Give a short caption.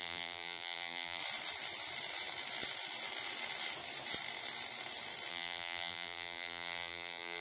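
MAG (gas metal arc) welding arc crackling and sizzling steadily as the wire feeds into the weld pool.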